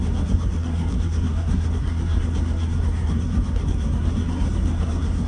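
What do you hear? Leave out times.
Steady, loud low engine drone heard from inside a vehicle's cabin, with no change in pitch or level.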